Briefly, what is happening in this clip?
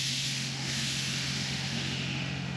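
A steady, unbroken mechanical hum from running machinery.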